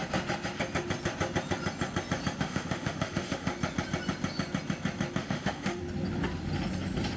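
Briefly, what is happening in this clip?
Crawler excavators at work.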